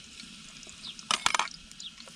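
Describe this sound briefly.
Vegetable slices frying in a pan of hot oil, a steady sizzle with fine crackling pops.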